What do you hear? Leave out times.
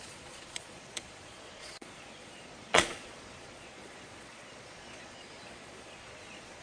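A few separate sharp knocks, each very short.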